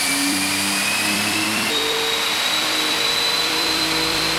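Mitsubishi 3000GT VR4's built twin-turbo 6G72 V6, straight-piped, pulling under load on a chassis dyno. The note climbs slowly with a high whine over it, and steps to a new pitch about two seconds in.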